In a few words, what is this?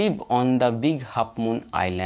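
speech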